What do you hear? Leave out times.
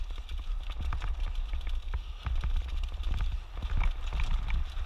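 Mountain bike rolling fast down a rocky trail: tyres crunching over loose stones and the bike clattering and rattling over rocks without a break, under a steady wind rumble on the microphone.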